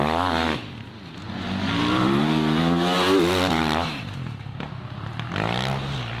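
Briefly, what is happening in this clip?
Enduro dirt bike engines revving hard and easing off again and again as riders pass one after another. Each throttle burst rises and falls in pitch, with short lulls between bikes.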